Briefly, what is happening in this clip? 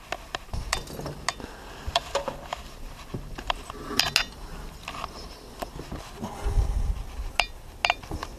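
Cloth motorcycle cover being pulled off the bike, the fabric rustling.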